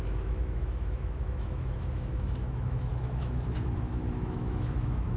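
Steady low engine drone.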